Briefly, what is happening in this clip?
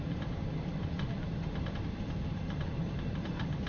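Passenger train running through a tunnel, heard from inside its rear car: a steady, loud low rumble of the wheels and running gear on the rails, with light scattered clicks and rattles.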